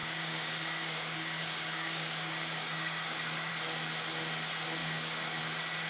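Festool random-orbit sander running at steady speed, its pad sanding dried Timbermate wood filler off an MDF board, with a dust-extraction hose attached: a steady motor hum and a thin high whine over a hiss.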